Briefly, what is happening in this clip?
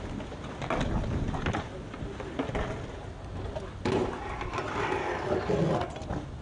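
BMX bike riding skatepark ramps: tyres rolling on the ramp surface, broken by sharp knocks and clatters from the bike.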